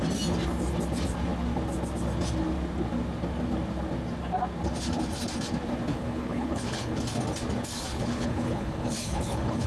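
A steady, low mechanical hum, like a motor running, with several short hissing bursts in the second half, fitting compressed air blown from a hose nozzle during a radiator leak test.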